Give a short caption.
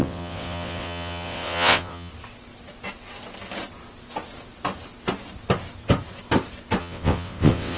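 A wide paintbrush brushing and dabbing paint onto a wall panel.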